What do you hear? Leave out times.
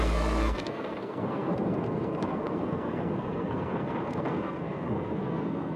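Wind rushing over the camera microphone and e-bike tyres rolling on a dirt trail, with scattered small clicks of grit and stones.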